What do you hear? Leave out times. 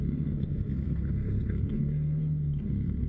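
Snowmobile engine running under way on a snowy trail.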